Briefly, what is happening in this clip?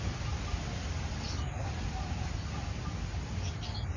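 Outdoor field ambience.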